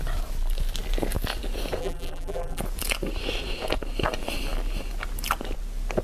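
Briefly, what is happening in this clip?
Close-miked eating: biting into and chewing a soft green cake roll, with many sharp, irregular mouth clicks and squelches.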